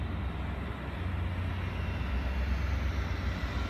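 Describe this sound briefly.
VIA Rail passenger train rolling past: a steady rumble of the cars on the rails.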